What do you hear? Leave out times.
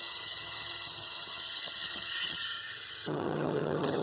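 Table saw running and cutting wood in several separate cuts, ripping boards and cutting a rabbet.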